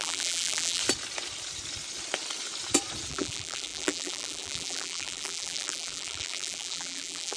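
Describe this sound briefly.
Pieces of catla fish head sizzling as they fry in hot oil in a metal kadai.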